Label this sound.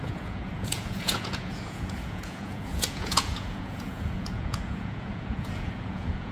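clicks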